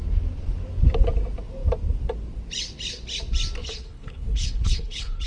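Western scrub jay giving two quick runs of harsh calls, about five notes each, starting about three seconds in. Bursts of low rumble, loudest near the end, and a few light knocks earlier.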